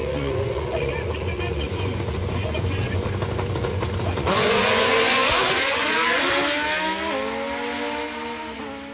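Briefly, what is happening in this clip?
Two drag-racing motorcycles at the starting line, their engines running with a loud, steady deep rumble.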